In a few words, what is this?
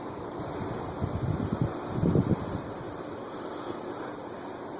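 wind noise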